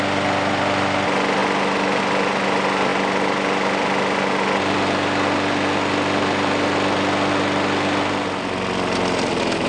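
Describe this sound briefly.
Walk-behind lawn mower's small single-cylinder engine running steadily on straight octane booster, with no gasoline in the tank.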